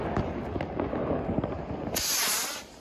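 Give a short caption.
Diwali firecrackers going off: dense crackling and popping.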